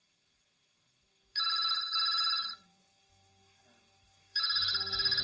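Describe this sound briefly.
A telephone ringing.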